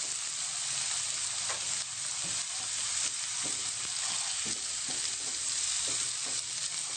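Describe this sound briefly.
Chopped shallots, garlic and tomato wedges sizzling steadily in hot oil in a nonstick pan, stirred with a spatula that gives many small scrapes and taps against the pan.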